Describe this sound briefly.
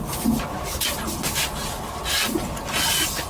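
Irregular knocks and short clatters of fishing gear being handled aboard a small boat while a cuttlefish is played and the landing net is taken up.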